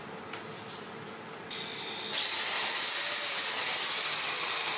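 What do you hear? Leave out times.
Angle grinder cutting through the casing of a small submersible water pump's motor.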